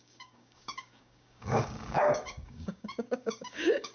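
A bearded collie gives a short, rough growl about two seconds in while chewing on a squeaky toy, with small squeaks and clicks from the toy throughout and a brief rising squeak near the end.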